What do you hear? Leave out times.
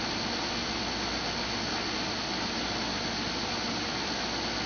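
A steady, unchanging machine-like hum and hiss with a thin high whine running through it, like a motor or engine idling.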